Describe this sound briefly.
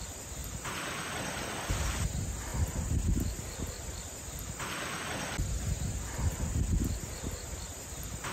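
Insects chirping steadily in countryside in autumn, faint and even.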